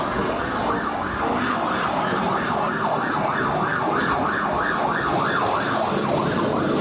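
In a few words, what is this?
siren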